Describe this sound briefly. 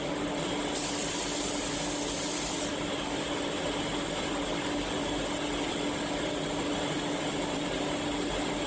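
Iwata Hakone spray gun hissing as it sprays clear coat, over a steady rush of air with a constant hum.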